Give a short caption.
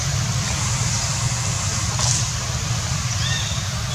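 Steady low rumbling background noise.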